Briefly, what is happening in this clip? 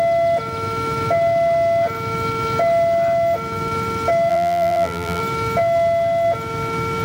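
A passenger train passing close at speed, its carriages making a loud rushing noise of wheels and air.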